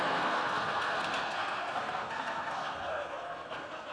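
Studio audience laughing: a steady wash of laughter that slowly fades.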